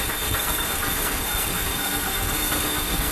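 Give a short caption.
CNC lathe machining a part under flood coolant: a steady hiss of coolant spray and cutting, with a faint thin whine.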